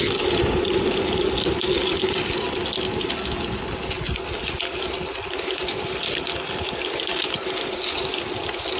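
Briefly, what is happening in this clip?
Bicycle rolling along a paved path.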